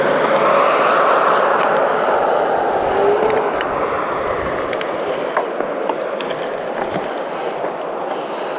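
An aircraft's engine drone slowly fading away as it passes over, with a couple of light knocks about halfway through.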